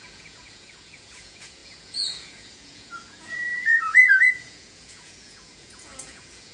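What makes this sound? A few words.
myna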